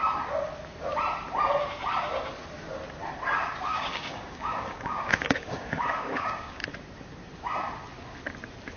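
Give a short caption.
Goats bleating over and over: short calls in clusters of two to four.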